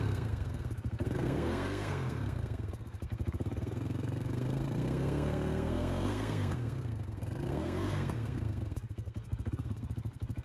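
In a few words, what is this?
motorcycle engine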